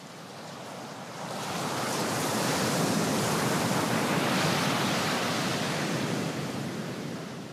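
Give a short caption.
Ocean waves surging in.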